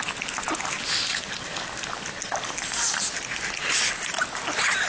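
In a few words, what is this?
dog licking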